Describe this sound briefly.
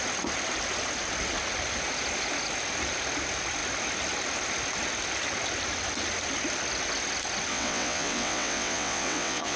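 Puppies eating from a split-bamboo trough: a dozen or so scattered sharp clicks and knocks over a steady outdoor hiss, with a continuous thin high-pitched whine throughout.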